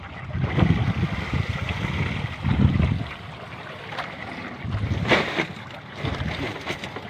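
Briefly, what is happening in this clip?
Wind gusting on the microphone over water lapping at a small outrigger fishing boat, with a few knocks and rustles as a fishing net is hauled aboard.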